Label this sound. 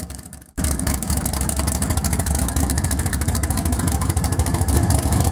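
car engine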